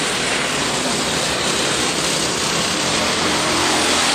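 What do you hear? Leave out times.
Racing go-kart engines running hard as karts pass on the track, the engine note rising and falling with acceleration and braking. The sound swells several times as the karts come by.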